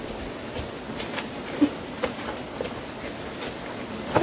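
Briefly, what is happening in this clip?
A cricket-like insect chirping in a rapid, even train of faint high pulses, with scattered light steps and rustles in the undergrowth.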